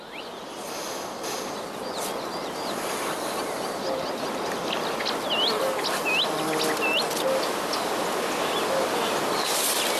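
Outdoor riverbank ambience: a steady background hiss with birds calling, including three quick hooked chirps about halfway through and a few short lower calls. A brief rustling burst comes near the end.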